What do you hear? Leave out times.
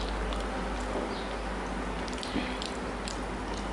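Hand mixing rice and curry on a plate, with wet squishing and small scattered clicks, along with chewing and mouth sounds, over a steady low hum.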